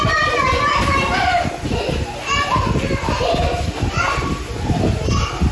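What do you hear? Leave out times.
Children's voices, high-pitched calls and chatter without clear words, running throughout.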